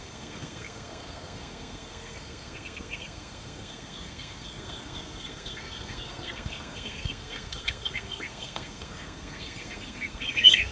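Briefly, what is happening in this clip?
Ducklings peeping.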